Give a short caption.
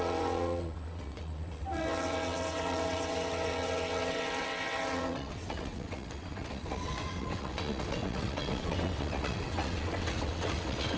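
Diesel freight locomotive's air horn sounding a run of blasts over the engine's low drone as it passes; the last four go long, long, short, long, the grade-crossing signal.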